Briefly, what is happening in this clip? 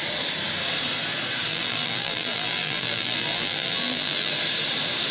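Steady hiss from the stove under a steel pot of milk just thinned with water as it heats back up toward the boil.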